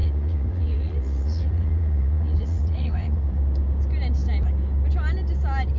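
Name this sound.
car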